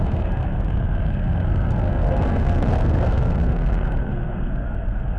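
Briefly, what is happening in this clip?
Airbus A321 jet engines at takeoff thrust during the takeoff roll: a loud, steady rush of engine noise.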